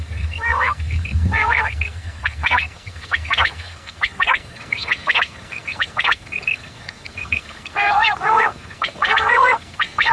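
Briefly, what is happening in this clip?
Several caged common quails (batair) calling over and over: a quick run of short, high-pitched notes mixed with lower-pitched calls.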